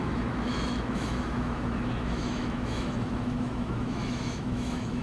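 Steady low hum of an idling vehicle engine with a constant drone, and faint high chirps coming and going every second or so.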